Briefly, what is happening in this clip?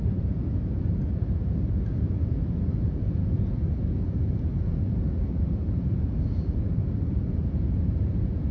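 Steady low roar of a Spirit Airlines Airbus A320-family jet airliner's engines and airflow in flight, heard from inside the cabin, holding an even level without change.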